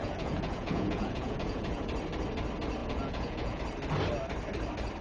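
Engine of a small wooden motorboat (pompong) running steadily, heard from inside the boat's cabin. A brief louder thud comes about three and a half seconds in.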